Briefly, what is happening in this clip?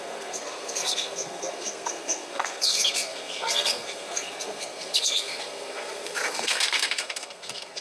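Small birds chirping in short, scattered bursts.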